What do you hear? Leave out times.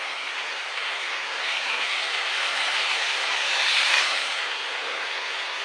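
Surf breaking on a sandy beach: a steady rushing wash of waves that swells and ebbs.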